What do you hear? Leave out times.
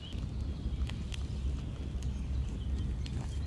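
Dry sticks and twigs snapped by hand.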